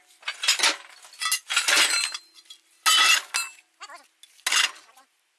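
Heavy scrap steel parts clanking as they are tossed onto a pile of other scrap: about six loud metal-on-metal clanks, each ringing briefly.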